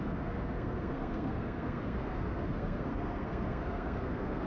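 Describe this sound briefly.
Steady low background rumble of a harbour, with no distinct events standing out.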